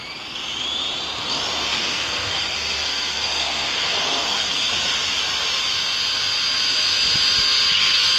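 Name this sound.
RC helicopter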